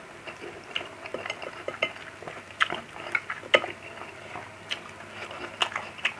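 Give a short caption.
Close-up chewing and mouth sounds of a person eating rice by hand, with many short wet clicks, and taps of fingers against the plate.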